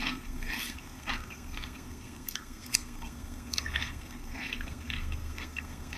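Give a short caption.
Crisp homemade nacho chips crunching and crackling faintly in irregular snaps.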